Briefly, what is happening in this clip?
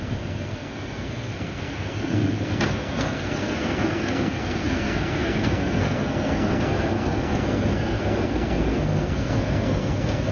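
City trams running on street track close by, a steady low rumble of motors and steel wheels on the rails.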